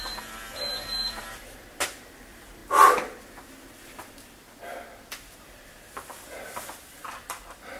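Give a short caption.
A man's voice in short, scattered bursts with quieter stretches between, in a small room.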